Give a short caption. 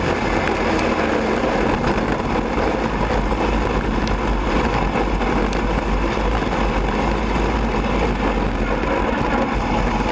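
Sport Modified dirt-track race car's V8 engine, heard from inside the cockpit, running steadily at part throttle with small rises and falls in pitch as the car rolls slowly in the pack.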